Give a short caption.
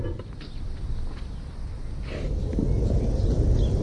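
Steady low rumble of outdoor ambience on an open tennis court between points, with a few faint light knocks.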